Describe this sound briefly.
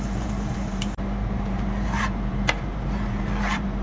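Metal spatulas scraping and tapping on the frozen steel plate of a rolled ice cream machine as a thin layer of ice cream is spread, scored into strips and rolled, over a steady low hum.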